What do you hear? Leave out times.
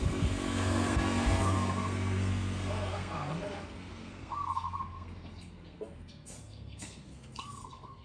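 Zebra dove calling.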